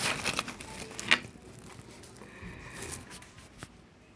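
A hand handling the phone and rubbing over its microphone: rustling and scraping with a sharp knock about a second in. Then it quietens, with a faint click near the end.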